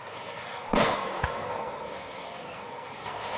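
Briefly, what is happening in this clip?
Aerial firework shells going off in a display.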